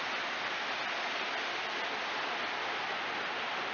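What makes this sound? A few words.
metro train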